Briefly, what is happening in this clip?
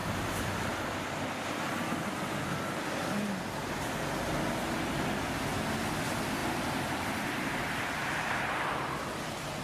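Road traffic on a busy motorway, cars and trucks passing in a continuous stream. The noise swells and fades as individual vehicles go by.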